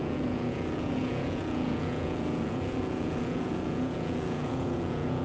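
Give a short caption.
Cracker box race boat's small-block Chevy V8, breathing through open exhaust headers, running hard at high revs, loud and fairly steady with slight rises and dips in pitch.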